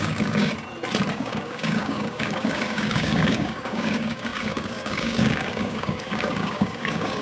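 KitchenAid electric hand mixer running, its beaters churning thick cream cheese and sugar in a plastic bowl, with a few sharp knocks.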